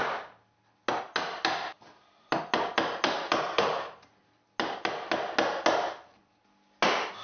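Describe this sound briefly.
Wooden mallet striking a wood chisel, chopping out the waste of a mortise in a wooden bench seat.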